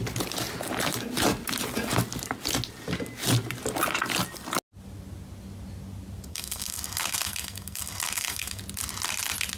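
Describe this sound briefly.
Hands pressing, kneading and squeezing slime.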